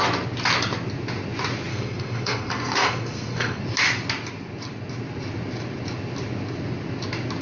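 Screwdriver clicking and scraping against a plastic fire-detector mounting base while its wiring terminals are worked on: a string of sharp clicks in the first four seconds, the loudest about three and four seconds in, then only faint ticks. A steady low hum runs underneath.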